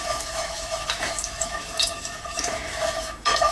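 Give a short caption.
Hot palm oil with seasoning sizzling in a frying pan over a steady hum from an extractor hood fan, with light clicks of utensils.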